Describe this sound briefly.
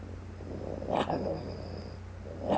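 A person imitating a peeved wolf.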